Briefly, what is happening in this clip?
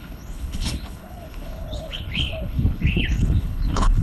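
Birds feeding at a fruit bird table: short falling chirps and low, coo-like calls repeat over a gusty low rumble of wind on the microphone. Several sharp knocks and wing flutters come from birds landing and moving on the wooden table.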